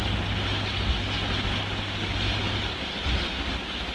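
Chopped onion sizzling in hot oil in a nonstick kadai as it is stirred with a spatula, a steady hiss with a low hum underneath.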